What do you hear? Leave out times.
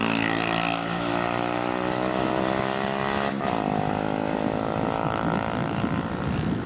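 Royal Enfield Bullet single-cylinder motorcycles running.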